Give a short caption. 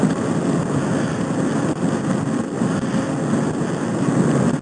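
Steady rushing wind noise on the microphone of a camera mounted on a moving bicycle.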